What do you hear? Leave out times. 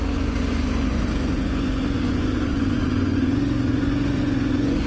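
Motorcycle engine running steadily under load as it climbs a dirt track.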